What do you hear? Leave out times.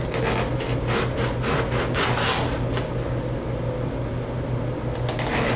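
Kitchen knife slicing a small eggplant into thick rounds on a plastic cutting board.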